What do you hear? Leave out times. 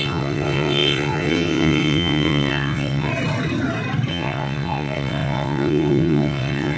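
Busy street background.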